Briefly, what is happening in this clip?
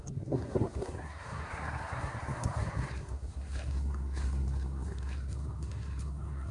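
Footsteps crunching on a gravel path.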